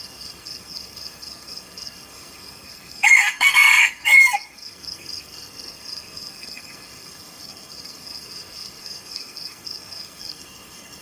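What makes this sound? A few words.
rooster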